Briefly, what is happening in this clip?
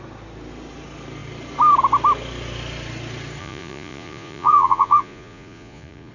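Zebra dove (perkutut) cooing.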